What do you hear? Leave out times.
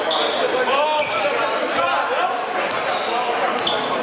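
Live basketball in a gymnasium: a ball bouncing on the hardwood court, with short knocks throughout and a steady mix of players' and spectators' voices echoing in the large hall.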